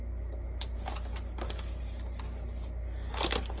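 Clear plastic bag crinkling and rustling softly as a hank of wool top is handled over it and pushed into it, with a louder rustle near the end, over a steady low hum.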